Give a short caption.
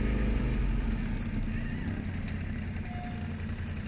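Can-Am Outlander ATV engine running as it rides a rough gravel trail.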